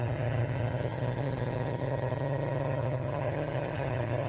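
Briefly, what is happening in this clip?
Motorcycle engine heard from the bike itself while riding, its note rising and falling with the throttle.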